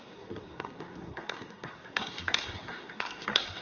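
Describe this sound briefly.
Table tennis ball being hit back and forth: short, sharp clicks of the celluloid ball on bats and table.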